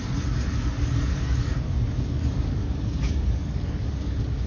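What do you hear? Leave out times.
Steady low machinery rumble with a faint hum, unchanging throughout, with a few faint clicks.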